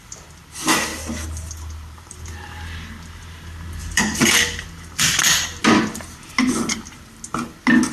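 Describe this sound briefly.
Kitchen utensils clinking and scraping against a metal kadai as salt is added to a thick gravy and stirred in with a wooden spatula.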